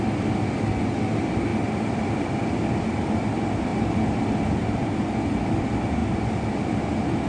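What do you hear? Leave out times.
Steady, unbroken drone of factory machinery: a dense low rumble with a constant high whine over it.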